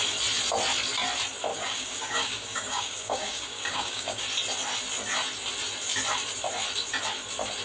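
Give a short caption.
Cubes of pork fat sizzling as they render in a hot stainless-steel wok, stirred with a black spatula that scrapes and taps the pan over and over at an uneven pace.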